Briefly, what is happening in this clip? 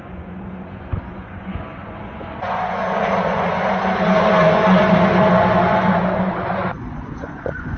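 Distant car engines running on the Silverstone motor-racing circuit.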